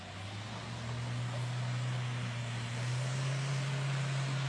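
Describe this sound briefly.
Toyota Hilux pickup's engine pulling under load on a muddy uphill track.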